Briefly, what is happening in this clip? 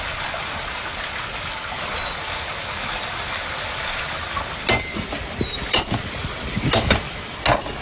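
Heavy cleaver chopping through a rack of lamb ribs onto a wooden cutting board.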